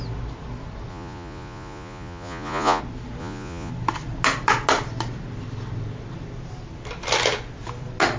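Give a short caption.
Small hard-plastic toy accessories clicking and clacking as they are handled and set down on a carpet.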